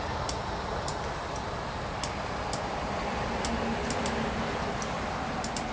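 Computer mouse clicking, about ten short, sharp clicks at irregular spacing over a faint room hum.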